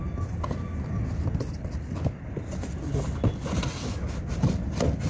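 Cardboard carton being handled, its flaps opened and folded, with a few light knocks and scrapes over low outdoor background noise.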